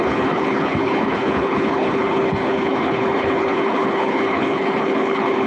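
A 2 hp, 60 Hz electric motor running steadily: an even whirring noise with a constant hum tone over it.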